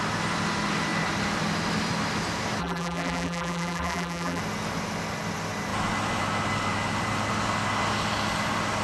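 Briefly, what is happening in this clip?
A tractor engine running steadily under load as it pulls a large square baler through wheat straw, with a thin steady high whine over the engine note.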